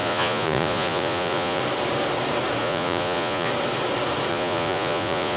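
Steady mechanical hum of a running kitchen appliance or fan, with one light knock just under half a second in.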